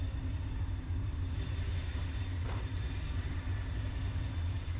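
Pickup truck engine running with a steady low rumble and a faint steady high whine.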